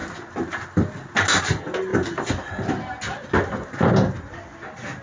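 A few sharp knocks and clunks over a faint background rumble, the two loudest about two and a half seconds apart.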